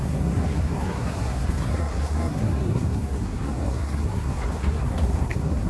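Wind buffeting the microphone: a steady, loud low rumble with no clear pitch.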